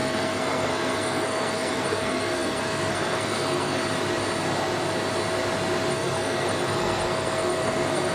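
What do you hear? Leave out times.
Vacuum cleaner running steadily with a high whine as its hose nozzle is drawn over a cat's fur.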